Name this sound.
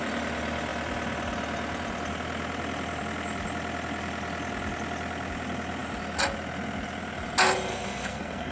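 excavator engine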